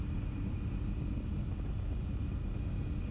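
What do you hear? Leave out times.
Helicopter in flight, heard from on board: a steady high turbine whine over dense, loud rotor and engine noise.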